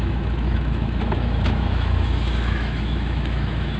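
Car cabin noise: a steady low rumble of the engine and road, heard from down in the footwell, that cuts off abruptly near the end.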